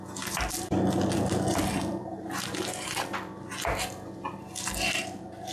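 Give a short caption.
Paring knife slicing a peeled banana on a wooden cutting board, the blade tapping the board with each cut: several sharp, irregular taps over a soft, steady background hum.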